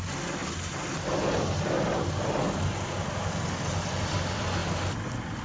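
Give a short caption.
Small passenger ferry's engine running with a steady low drone, with the rush of water and wash along the hull, heard from the boat's rear seats.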